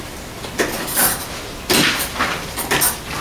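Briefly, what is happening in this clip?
Irregular short clicks and scuffs, about a dozen, from spaniels moving about in a puppy pen.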